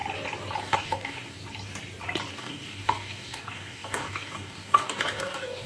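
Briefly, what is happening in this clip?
Milk being poured in a steady stream from a steel vessel into a glass mug, splashing and trickling, with a few sharp clicks.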